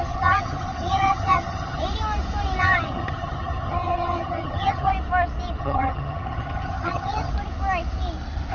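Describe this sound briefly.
Mostly a child's speech, over a steady low rumble.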